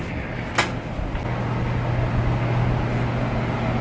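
A single sharp knock a little under a second in, over a low rumble, then a steady low machine hum.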